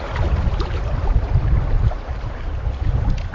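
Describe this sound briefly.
Double-bladed kayak paddle strokes dipping and splashing.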